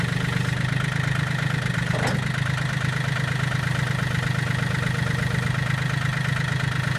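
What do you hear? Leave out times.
John Deere 770 compact tractor's three-cylinder diesel engine running steadily as the front-end loader lifts a pallet-fork attachment, with a steady high whine over the engine.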